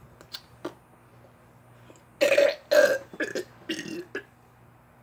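A girl belching, a run of several burps starting about two seconds in, the first two the longest. A few faint clicks come before them.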